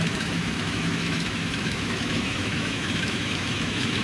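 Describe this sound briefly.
N-scale model trains running on the layout's track: a steady hiss of small wheels rolling on rails, with a faint low hum at times.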